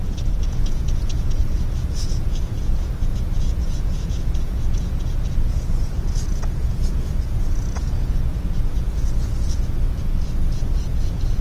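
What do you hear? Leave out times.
Small paintbrush working watercolour on paper, giving soft scratchy strokes in short irregular runs, over a steady low hum.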